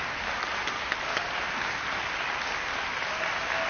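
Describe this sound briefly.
Audience applauding steadily, with a few sharper individual claps standing out.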